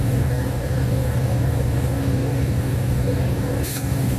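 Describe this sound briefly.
Engine running steadily at constant speed, a continuous low drone.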